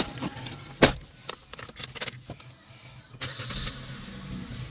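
Car door opened by its outside handle with a latch click, then shut with a single loud thud about a second in, followed by light clicks and rattles inside the car and a low steady hum.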